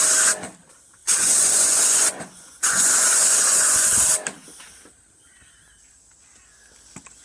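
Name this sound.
pressure washer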